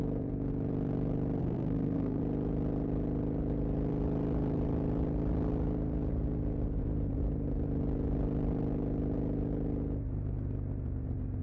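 Husqvarna Nuda 900R's parallel-twin engine running at a steady, even note while riding at constant speed. The note softens near the end as the throttle eases.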